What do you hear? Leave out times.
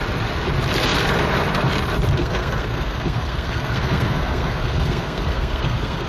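Heavy rain and rushing floodwater: a dense, steady noise with a deep rumble underneath.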